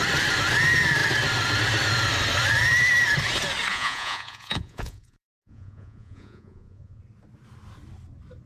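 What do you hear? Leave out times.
Electric drill running a 1-3/8 inch (35 mm) hole saw through the car's sheet-metal firewall, cutting the hole for a clutch master cylinder.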